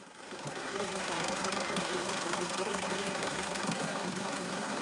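Mitsubishi L300 van's diesel engine idling steadily. The sound comes up over the first second.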